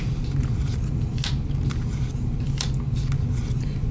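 Tarot cards being drawn from the deck and laid down on a table: three sharp card snaps spaced evenly a little over a second apart, with fainter card ticks between them, over a low steady hum.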